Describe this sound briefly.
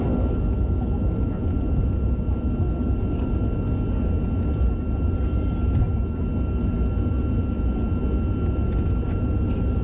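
A car ride heard from inside the cabin as a loud, steady low rumble.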